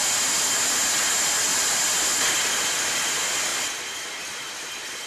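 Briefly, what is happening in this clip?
Steady running noise of a can production line, with a tactile-symbol embossing machine and its can conveyor working. It is mostly a hiss with several steady high tones.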